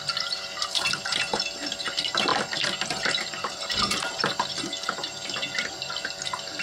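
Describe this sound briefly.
A thin stream of tap water runs steadily onto a plate in a sink, while a peach-faced lovebird bathes in it and splashes.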